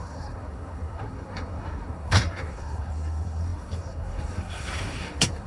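Gloved hands handling small metal parts and wire clips on a workbench: two sharp clicks, the first about two seconds in and the second near the end, with a brief hiss just before the second, over a steady low hum.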